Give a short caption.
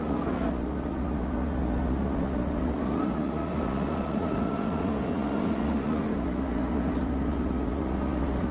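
Dennis Dart SLF 4 / Alexander Enviro 200 single-deck bus heard from inside while being driven hard. The diesel engine drones loudly under load, with a higher whine above it, vacuum-cleaner-like. Both climb and fall back several times as the automatic gearbox changes, with a few brief body rattles.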